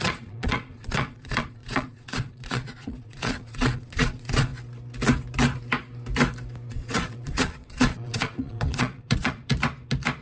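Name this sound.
knife chopping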